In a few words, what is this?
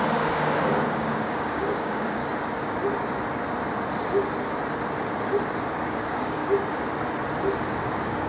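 level crossing bell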